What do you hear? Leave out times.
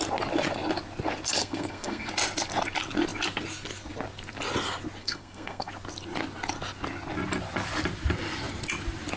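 Close-miked eating sounds: chewing and crunching on crispy deep-fried fish, with small bites and smacks throughout.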